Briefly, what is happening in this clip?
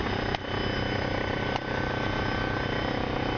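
Helicopter engine and rotor running steadily from inside the cabin, with a whine held on a few steady high tones. Over it a scoped rifle is fired out of the door: single shots scattered through.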